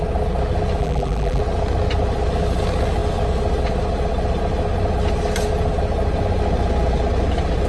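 Semi truck's diesel engine idling, a steady low rumble heard from inside the cab, with a steady hum over it and a few faint clicks.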